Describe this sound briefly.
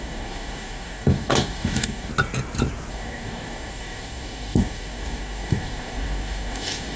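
Rusty metal parts of a kerosene pressure lantern clinking and knocking as they are lifted off the fuel tank and set down.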